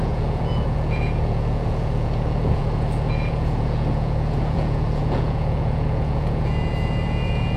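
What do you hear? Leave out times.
Diesel engine of an SMRT MAN A95 double-decker bus idling steadily at a stop, heard from the upper deck inside the bus.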